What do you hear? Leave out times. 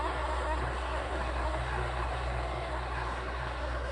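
MS65 cab tractor's engine running steadily as it pulls a rotary tiller through the soil.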